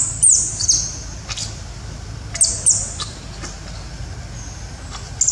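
Birds chirping: sharp, high, downward-sweeping chirps, mostly in quick pairs, in a few clusters with quieter gaps between, over a faint low rumble.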